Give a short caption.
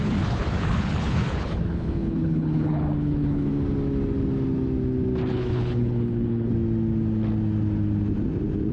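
Kawasaki Z H2's supercharged inline-four running as the bike slows.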